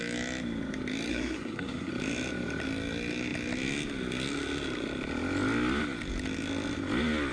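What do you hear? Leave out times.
Off-road motorcycle engines revving up and down over and over as they labour through mud, the pitch climbing and dropping with each burst of throttle.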